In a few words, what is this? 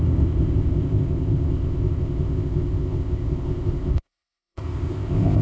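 car engine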